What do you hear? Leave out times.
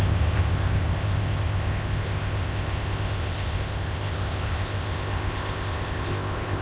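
Freight train rolling past with a steady low rumble of cars on the rails.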